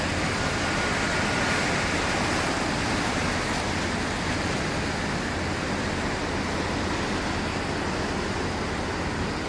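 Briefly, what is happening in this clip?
Container ship's propeller wash churning and foaming: a loud, steady rush of turbulent water with a low hum underneath.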